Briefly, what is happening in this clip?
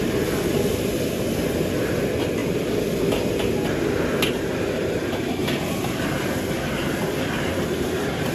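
A commercial gas wok burner running loud and steady under a large wok of frying food, with a metal ladle clanking and scraping against the wok.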